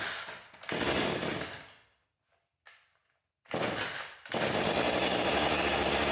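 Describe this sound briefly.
Husqvarna 440 two-stroke chainsaw pull-started on a freshly replaced starter cord: a series of short bursts as the cord is yanked.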